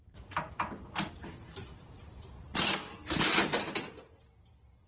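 A few light metallic clicks, then two loud bursts from a pneumatic air hammer, a short one and then a longer one of about half a second, driving a pin out of a steel mower bracket.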